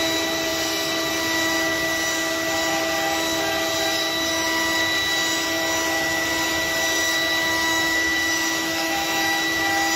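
CNC wood router spindle running at constant speed with a steady high whine while its bit routes grooves into a board.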